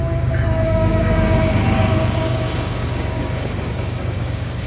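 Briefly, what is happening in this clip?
A freight locomotive sounds one long horn blast, a chord of several steady notes.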